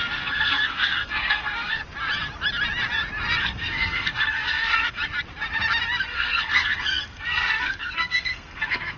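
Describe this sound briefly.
A large flock of wild geese honking continuously overhead, many birds calling at once.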